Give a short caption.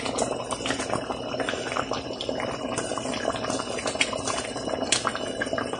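Peas cooking in water in a pan over a medium flame, a steady bubbling simmer with many small pops and crackles, as the water cooks down to soften the peas.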